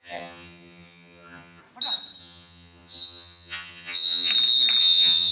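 Referee's pea whistle blown three times: two short blasts, then a long one. A ball is kicked with a thump at the start.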